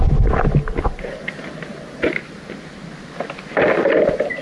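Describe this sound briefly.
Light rustles and scattered clicks of a foldable mesh fish-and-shrimp trap being handled on concrete.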